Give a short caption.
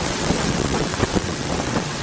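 Open motorboat running at speed: a steady engine drone under wind buffeting the microphone and water rushing past the hull.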